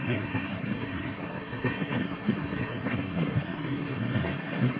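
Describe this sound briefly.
Indian Railways passenger train of LHB coaches passing close by: a steady rumble of steel wheels on rail, with many sharp clicks as the wheels run over the rail joints.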